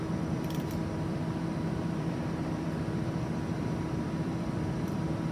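Steady machine hum with a constant low drone and a fainter higher tone, plus two faint ticks about half a second in.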